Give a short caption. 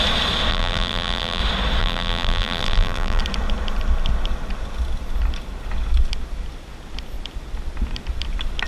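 A mountain bike ridden fast down a gravel road, heard from a camera on the rider: wind rumbling on the microphone, tyres on loose gravel, and knocks and rattles over bumps.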